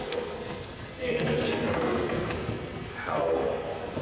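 A man's voice speaking, with pauses, in a large gym hall.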